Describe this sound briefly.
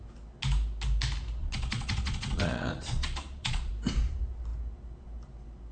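Typing on a computer keyboard.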